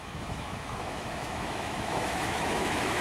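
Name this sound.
train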